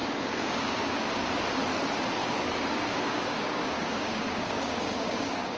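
A pack of speedway motorcycles with JAP single-cylinder engines racing together, a dense, steady, loud engine noise.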